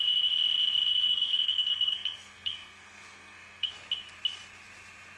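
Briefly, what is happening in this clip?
Pancake-probe Geiger counter beeping so fast that the beeps merge into one continuous high tone.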